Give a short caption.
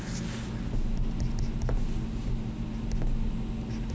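Pen stylus writing on a tablet screen.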